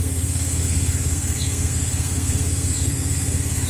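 Car engine idling steadily, heard right at the tailpipe as a low, even exhaust note. The engine is on a long idle so a head gasket sealer can seal a leaking head gasket that is putting smoke into the exhaust.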